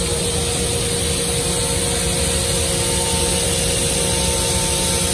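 Steady hum and rumble of running heavy machine-shop machinery, with a few steady tones over it and no change in level.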